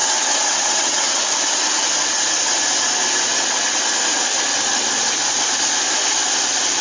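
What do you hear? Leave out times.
Seven-car Class 222 Meridian diesel multiple unit running slowly past along the platform, its underfloor diesel engines and running gear giving a steady, even noise.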